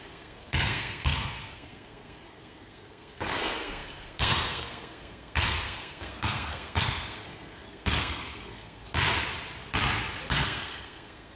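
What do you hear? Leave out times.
Basketball dribbled on a hardwood gym floor.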